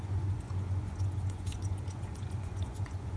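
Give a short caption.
A cat licking lickable paste treat from a squeeze tube: faint, small, irregular wet licking clicks over a low steady hum.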